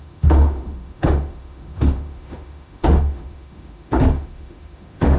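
A Ragamuffin cat bumping against a door panel as it rolls and rubs on the floor: about seven dull knocks, roughly one a second.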